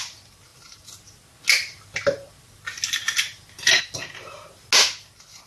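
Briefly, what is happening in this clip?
Eggs being cracked open one after another over a plastic NutriBullet blender cup: scattered sharp taps and crackles of breaking shell, with short pauses between.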